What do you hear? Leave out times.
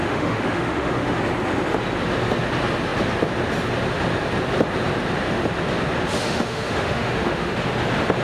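A steady, loud rushing noise with a mechanical character, with a few faint clicks.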